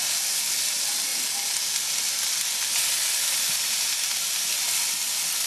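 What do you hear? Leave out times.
Sliced bell peppers and minced garlic sizzling in butter in a nonstick skillet, a steady hiss. A few knocks and clatters break in.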